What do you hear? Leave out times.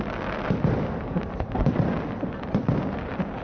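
Aerial fireworks shells bursting.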